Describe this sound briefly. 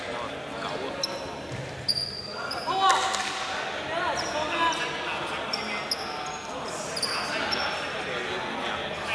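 A basketball bouncing on an indoor court amid players' voices calling out and short high shoe squeaks, all echoing in a large sports hall.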